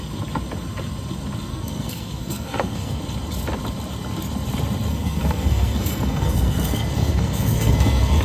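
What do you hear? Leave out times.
Two-foot-gauge electric boxmotor car running on its AC-motor-driven truck.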